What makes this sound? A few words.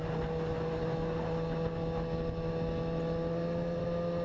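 motorcycle engine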